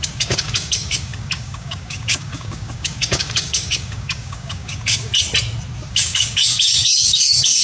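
Baby macaque crying with shrill, high-pitched squeals: scattered short sharp cries at first, then a loud, dense run of rapid screeching from about five and a half seconds in until just before the end. It is protesting at being denied its mother's milk.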